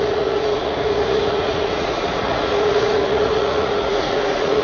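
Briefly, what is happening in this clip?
Jet engines of a taxiing Boeing 737 at low taxi thrust: a steady rushing noise with one constant whine held on a single pitch.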